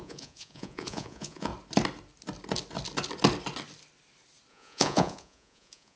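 Wood chisel scraping half-dry glue squeeze-out off an oak block: a run of short, irregular scrapes for about four and a half seconds. After a pause, one sharper knock as the chisel is set down on the bench.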